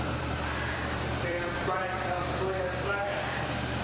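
Radio-controlled short-course trucks racing on an indoor dirt track, their electric motors running with short pitched tones that rise and fall as the trucks speed up and slow down. A steady low hum sits underneath.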